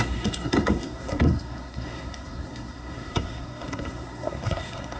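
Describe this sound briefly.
Metal hand tools clinking, a socket and ratchet being handled on the engine.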